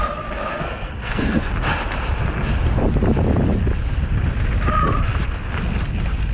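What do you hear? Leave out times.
Mountain bike running fast down a dirt and gravel singletrack: tyre noise with the frame and chain rattling over bumps, and wind buffeting the microphone.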